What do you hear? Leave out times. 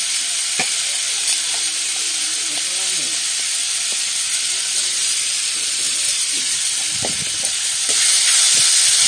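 Tomato-and-spice masala frying in a steel kadai with a steady sizzle.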